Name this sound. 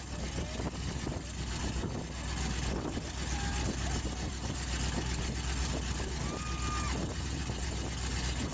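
truck engine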